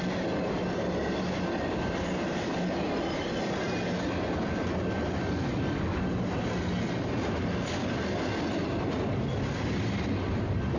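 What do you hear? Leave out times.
Freight cars of a Union Pacific intermodal train rolling steadily past close by: a continuous rumble of steel wheels on rail with a rhythmic clickety-clack over the rail joints and a faint, steady high wheel squeal.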